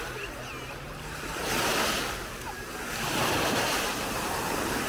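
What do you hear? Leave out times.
Small Baltic Sea waves breaking and washing over the sand at the water's edge, rising in three surges of surf.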